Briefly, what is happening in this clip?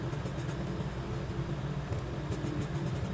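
Graphite pencil scratching on sketchbook paper in quick hatching strokes, coming in short runs with pauses between, over a steady low hum.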